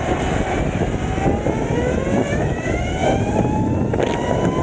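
Energica EsseEsse9 electric motorcycle's motor whining, the whine rising steadily in pitch from about a second in as the bike speeds up, over a haze of wind and road noise.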